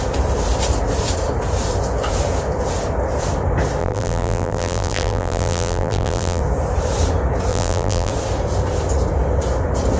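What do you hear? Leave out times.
Bristle brooms sweeping concrete dust and grit across a concrete slab, with repeated short brushing strokes.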